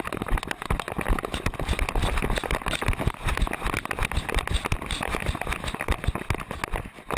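A GoPro camera strapped to a running dog jolts with every stride, giving a rapid, irregular stream of knocks and rattles over a rushing noise.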